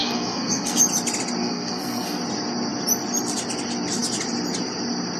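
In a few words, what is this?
bird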